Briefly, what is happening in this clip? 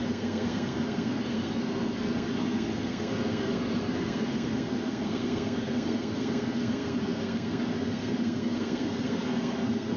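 Steady hum and rumble of a tram heard from the driver's cab while the tram stands and inches forward at low speed.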